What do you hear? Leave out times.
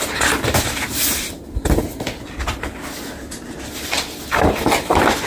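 Large sheet of paper poster being handled and folded, the paper rustling and flapping in irregular bursts.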